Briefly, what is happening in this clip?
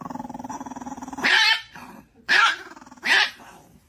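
A small dog growling and yapping.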